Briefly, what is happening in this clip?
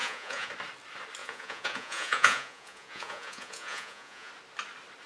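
Knitting needles clicking and tapping against each other as stitches are purled, with the soft rustle of wool yarn.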